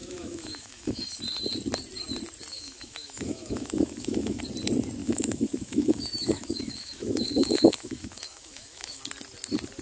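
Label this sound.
birds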